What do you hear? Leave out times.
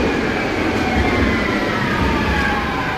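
Light-rail tram running through an underground station: a steady rumble of wheels on rail.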